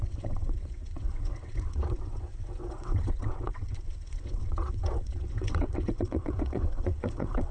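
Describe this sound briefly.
Underwater water noise heard through a camera housing on a speargun.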